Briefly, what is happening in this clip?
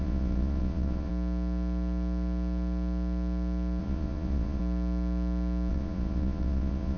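Steady electrical mains hum, a low buzz with many overtones.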